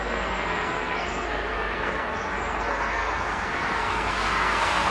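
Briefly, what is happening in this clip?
Road traffic passing close by: the tyre and engine noise of cars swells and fades.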